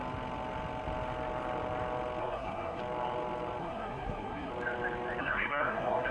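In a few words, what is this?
motor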